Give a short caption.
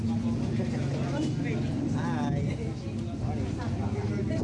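Indistinct talk and murmur from people nearby during a microphone handover, over a steady low hum.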